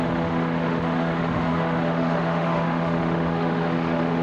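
Police helicopter hovering overhead, its engine and rotor making a loud, steady drone.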